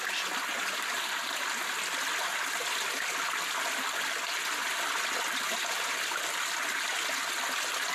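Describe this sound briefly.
Small rocky forest stream running and trickling steadily.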